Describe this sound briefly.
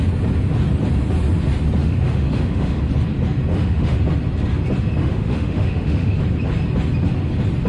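A goods train's open-top wagons passing at speed close by: steady loud rumble with wheels clattering rapidly over the rail joints.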